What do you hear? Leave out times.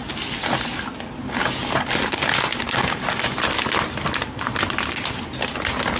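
Clear plastic packaging film crinkling and crackling as hands unwrap and handle a set of toy plastic fruits.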